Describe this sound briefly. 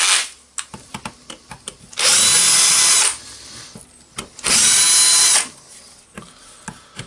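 Cordless drill-driver backing screws out of a Hilti TE706 demolition hammer's housing.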